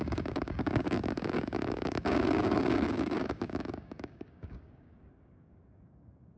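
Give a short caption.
Aerial fireworks display.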